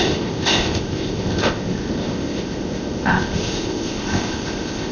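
Frying pan and kitchen utensils clinking and knocking on a gas hob as the pan is handled: four sharp knocks spread over the first three or so seconds, the first the loudest, over a steady low hum.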